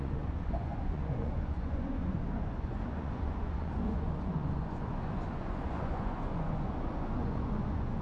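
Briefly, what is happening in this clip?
Steady city road traffic: a continuous low rumble of cars on the street and the nearby overpass.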